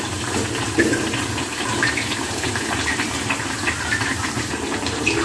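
Besan-battered bread slices deep-frying in hot oil in a small kadhai: a faint, steady sizzle with small pops.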